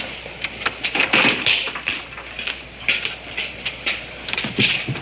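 Irregular soft clicks, knocks and rustles of someone moving about, ending with a cloth curtain being pulled aside.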